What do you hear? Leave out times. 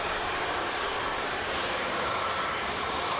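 Boeing 737 MAX 8's turbofan engines at taxi power, a steady jet hiss.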